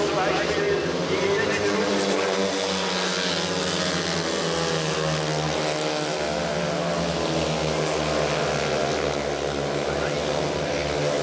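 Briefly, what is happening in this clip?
Speedway motorcycles racing: 500cc single-cylinder methanol-fuelled engines running hard, their pitch rising and falling as the riders go through the bends and down the straights.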